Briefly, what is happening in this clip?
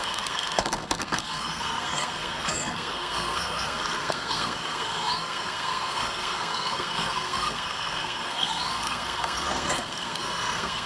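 Onboard sound of a Team Associated TC5 1/10 electric touring car racing: the motor and drivetrain whine rises in pitch again and again as it accelerates out of corners, over a constant hiss of tyre and gear noise.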